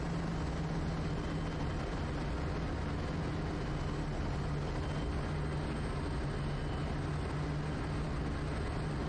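Quest Kodiak's single Pratt & Whitney PT6A turboprop engine and propeller droning steadily, heard from inside the cockpit on final approach.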